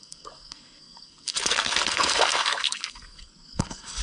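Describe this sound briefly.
A dog splashing through shallow lake water.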